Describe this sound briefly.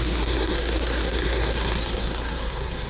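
Tata Safari DICOR 2.2 four-cylinder common-rail turbo-diesel idling steadily with the bonnet open. The owner presents it as a healthy, well-maintained engine: no knocking, no misfire, no hunting.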